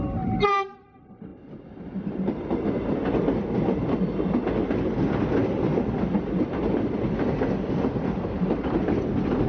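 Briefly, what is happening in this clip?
A KfW electric multiple unit train.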